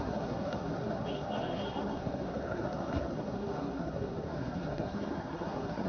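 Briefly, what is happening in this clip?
Boat engine running steadily with a low, even drone, heard from on board.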